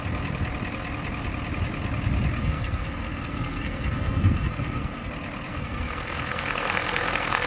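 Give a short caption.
1993 Ford F-350's engine running.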